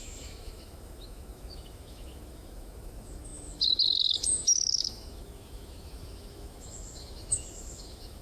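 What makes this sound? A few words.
bird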